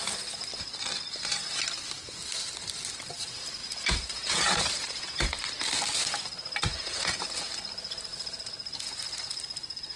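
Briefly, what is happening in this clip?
Short-handled hoe chopping into earth: irregular knocks and thuds of the blade striking soil and roots, with scraping and loose dirt falling in between.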